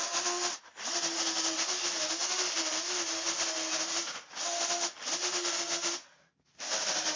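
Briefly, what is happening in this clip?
Electric chainsaw running and cutting into the wood of a fig trunk, its pitch wavering and dipping as the chain bites. It stops dead and starts again several times as the trigger is let go and pulled.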